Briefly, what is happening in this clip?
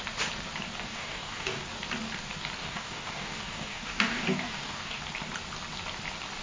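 Metal spoon stirring vegetables in coconut milk in an aluminium pot, knocking lightly against the pot a few times, over a faint steady bubbling of the pot heating on a gas burner.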